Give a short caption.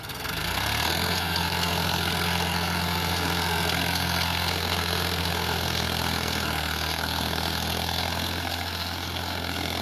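Powertrac Euro 50 tractor's three-cylinder diesel engine running under load while it drives a rotavator through deep mud.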